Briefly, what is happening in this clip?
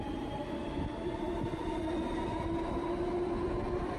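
A Sydney Metro electric train passing, its traction motors whining and rising in pitch as it gathers speed over the rumble of wheels on rail.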